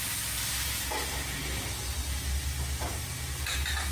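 Chopped vegetables frying in a steel kadai, with a few light clicks of stirring, about a second in, three seconds in and just before the end, over a steady low hum.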